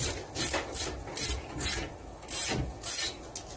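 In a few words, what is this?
ratchet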